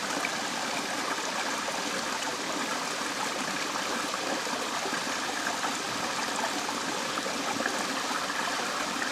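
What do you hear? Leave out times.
Small waterfall and stream running over rock ledges and boulders: a steady, unbroken rush of water.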